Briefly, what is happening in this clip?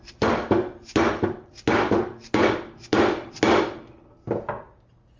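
Hand-forged hatchet with a wooden handle knocked repeatedly against a steel bench vise.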